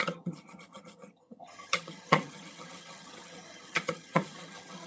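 Rolling pin rolling out dough on a floured board: a soft, steady rubbing, broken by a few short sharp knocks.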